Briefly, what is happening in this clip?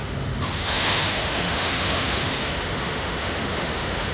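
Automatic car wash spraying water onto a car: a steady hiss of water jets.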